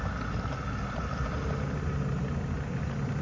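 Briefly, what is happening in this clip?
Model British Railways Class 08 diesel shunter running slowly along the layout track.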